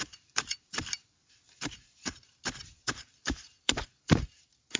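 An iron digging blade chopping into dry, stony soil again and again to dig out wild yam tubers: about a dozen strikes at roughly two a second, the loudest a little past four seconds in.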